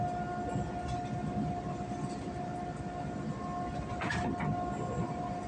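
A steady machine hum runs throughout, with a sharp knock about four seconds in and a short hiss near the end.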